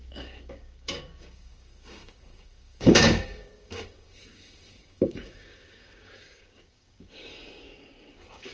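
Things being handled and moved on a cluttered workshop shelf, among them a plastic bottle: scattered light clicks and knocks, with a loud clatter about three seconds in and a sharp knock about two seconds later.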